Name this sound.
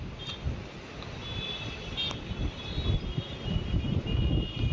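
river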